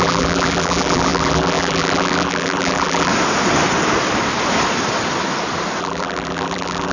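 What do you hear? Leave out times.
Ocean surf washing over and around shoreline rocks: a steady rush of water that swells and eases as each wave comes in.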